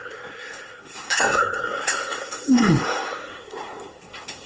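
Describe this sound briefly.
Metal clattering and ringing, as of a metal dish being knocked about.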